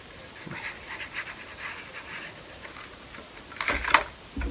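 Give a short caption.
Card and paper pieces being handled on a cutting mat: soft rustling.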